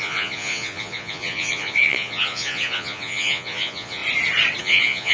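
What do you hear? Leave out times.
Birds chirping: many short, high chirps repeating throughout.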